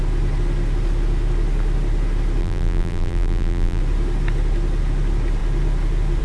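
Steady low rumble of a motor vehicle or road traffic, with a constant low hum and faint hiss; a faint tick about four seconds in.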